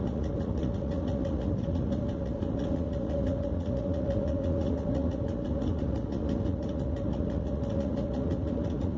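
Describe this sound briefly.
Steady running noise inside the cab of an ET22 electric freight locomotive under way: a constant low rumble of motors and blowers with a steady whine that creeps slightly higher in pitch.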